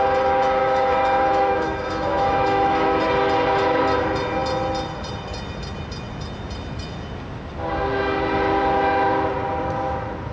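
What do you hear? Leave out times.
Multi-chime air horn of a CSX ES44AC lead locomotive sounding the grade-crossing signal.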